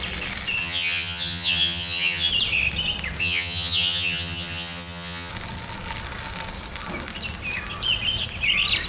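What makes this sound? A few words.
birds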